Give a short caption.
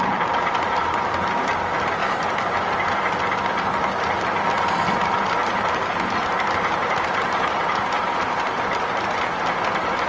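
Model train running on a layout: a steady hum with a faint whine and light, irregular clicking from the wheels on the track.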